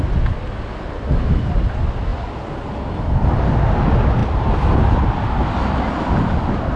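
Wind buffeting the microphone over street noise, with a car driving past, swelling from about halfway through.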